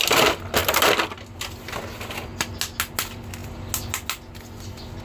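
Thin clear plastic blister tray crinkling and crackling as an action figure is pried out of it, then a run of sharp plastic clicks and snaps.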